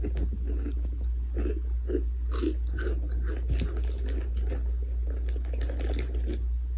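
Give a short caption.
Person chewing crunchy Takis rolled tortilla chips, with irregular crackly crunches throughout, over a steady low hum.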